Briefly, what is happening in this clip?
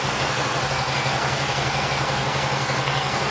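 2016 Harley-Davidson Road Glide Special's Twin Cam 103 V-twin with Vance & Hines exhaust starting up.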